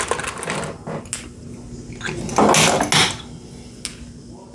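Light metallic clicking and clinking of bullets and brass cartridge cases being picked up and handled, then two sharp clacks about half a second apart near the middle.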